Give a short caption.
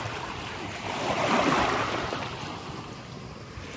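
Small waves lapping on a stony shore.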